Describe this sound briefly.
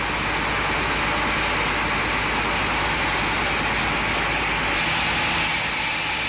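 Sawmill band saw running and cutting through a teak log: a loud, steady rush of sawing noise over a low motor hum.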